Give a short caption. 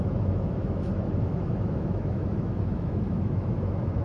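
Steady low rumble of engine and airflow noise inside a Boeing 777-200 cabin in cruise flight.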